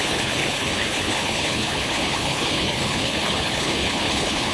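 Bosch Aquatak 125 pressure washer running with the trigger held, its high-pressure water jet hissing steadily from the spray gun over a low hum from the pump motor.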